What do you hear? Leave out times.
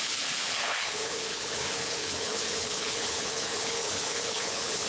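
Suction shower head spraying water.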